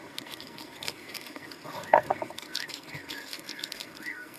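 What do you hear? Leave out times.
Kitchen knife slicing through pitahaya flowers and tapping on a wooden cutting board: scattered soft clicks. Birds chirp faintly on and off.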